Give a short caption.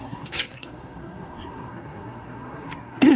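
Shallow seawater lapping and dripping around a wading angler, with small clicks and knocks from handling a spinning reel.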